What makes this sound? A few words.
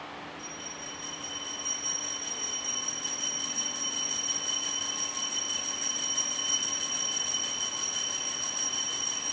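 bell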